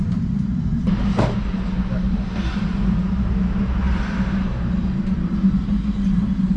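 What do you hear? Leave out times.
A steady low rumble, with a few light taps and clicks over it.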